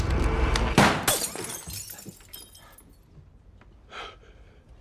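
A loud crash of something breaking about a second in, ending a loud rushing roar, then fading away. Near the end, a short sharp breath.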